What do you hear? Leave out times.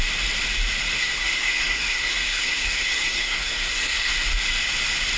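Hickory Nut Falls: a steady hiss of water pouring down the rock face and splashing onto the boulders below. Frequent short low thumps on the microphone stand out above it.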